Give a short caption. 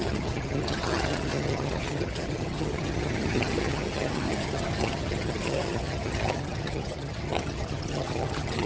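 Shallow seawater lapping and sloshing, with a low steady rumble underneath.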